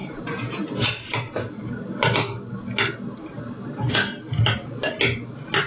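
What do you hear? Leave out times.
Metal spoon clinking against a ceramic baking dish as chickpea salad is stirred.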